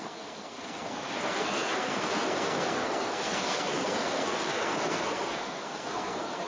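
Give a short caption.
Ocean surf.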